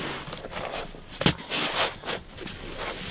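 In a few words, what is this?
thump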